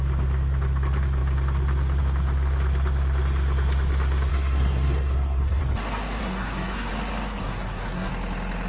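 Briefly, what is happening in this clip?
Kubota KX057 mini excavator's diesel engine running steadily.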